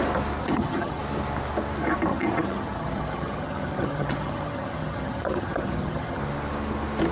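Light clicks and taps of needle-nose pliers and a plastic trim panel as a push-pin clip's tabs are squeezed behind the panel, the sharpest right at the start, a cluster around two seconds and a few single ones later. A steady hum runs underneath.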